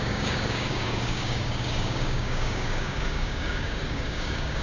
Ln., Sec., Heping E. Rd., Da’an Dist. - Construction Sound
Traffic Sound, Construction Sound, Building site, Building demolition renovation
Sony PCM D50+ Soundman OKM II